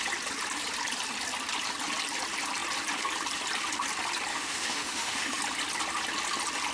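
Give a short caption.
Small forest stream flowing steadily over stones under a small stone bridge, the water sound carrying a slight reverberation from the stone structure.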